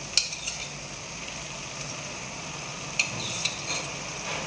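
Metal spoon stirring thick dried-fish gravy in a metal kadai, clinking against the pan about half a second in and twice around three seconds, over a steady hiss from the simmering pan.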